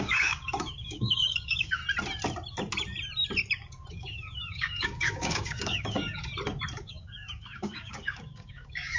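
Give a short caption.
Young chickens clucking and squawking in a bamboo coop as they are grabbed by hand, with wings flapping and many short knocks and rattles against the cage slats.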